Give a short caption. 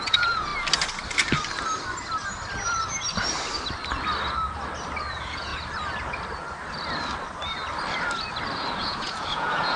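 Several birds chirping over a faint outdoor background.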